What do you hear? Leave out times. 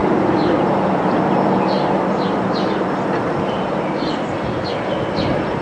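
Piston engine of a propeller-driven warbird droning steadily as it flies over. Short, high bird chirps come and go throughout.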